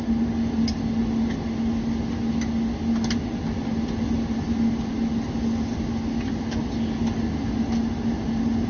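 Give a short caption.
Steady airliner cabin noise while taxiing at idle.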